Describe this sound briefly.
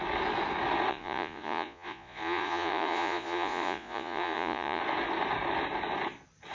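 Weird buzzing noise from a video-call participant's unmuted microphone: a steady, thin, phone-like noise broken by several brief dropouts.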